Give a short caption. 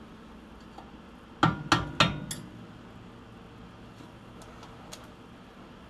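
Small hammer striking a steel bar held against the brake caliper bracket's tabs, bending them over toward the bolt heads. There is a single tap.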